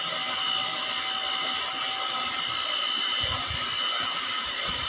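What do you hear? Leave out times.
Electric hand mixer running steadily with a constant motor whine, its beaters whisking eggs and sugar in a stainless steel pot.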